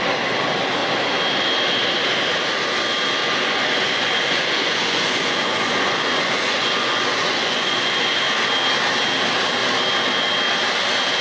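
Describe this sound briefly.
Boeing 777 twin-engine jet airliner's engines running: a loud, steady jet roar with a thin, high, steady whine over it.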